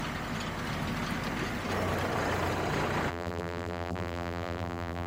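Ursus C-392 tractor's diesel engine running steadily under load while it pulls a Strumyk 2.4 disc harrow through stubble. About two seconds in it grows louder and closer, with the noise of the harrow discs working the ground mixed into the engine.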